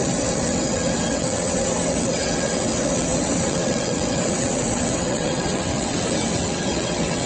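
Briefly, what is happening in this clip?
PCB depaneling machine and its conveyors running with a steady mechanical hum and hiss.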